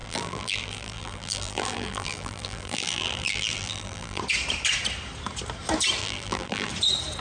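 Tennis rally on a hard court: sharp racket strikes and ball bounces at irregular intervals, the loudest about three seconds in, with a few short shoe squeaks on the court surface.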